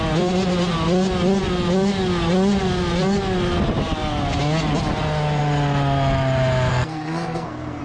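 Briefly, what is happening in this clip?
A Yamaha YZ125 single-cylinder two-stroke dirt bike engine.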